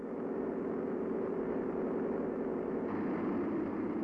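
Large airplane propeller spinning at speed on a wind-tunnel test rig: a loud, steady, low drone of blade and air noise that swells slightly in the first second.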